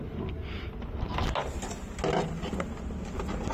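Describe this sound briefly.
Scattered sharp knocks and clicks of hands handling the generator's battery compartment: metal battery clamps and the wooden boards over the batteries.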